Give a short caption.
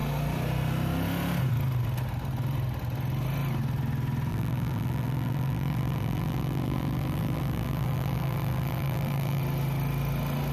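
A motorcycle tricycle's engine running steadily under way.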